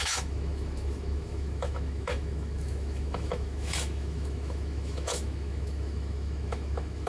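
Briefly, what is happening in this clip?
Scattered sharp clicks and taps of a small screwdriver and tiny screws against a MacBook Pro's aluminium bottom case as the case screws are removed. About a dozen separate ticks come at irregular gaps.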